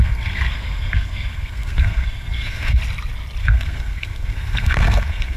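Sea water sloshing and slapping against a camera held at the surface, with irregular knocks and thumps. A louder splash near the end as a scuba diver in full gear jumps from the boat's stern platform into the sea.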